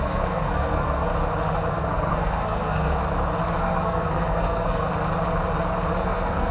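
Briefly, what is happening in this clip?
Multirotor drone's motors and propellers running steadily, picked up by the camera on board, with a low, unsteady rumble underneath.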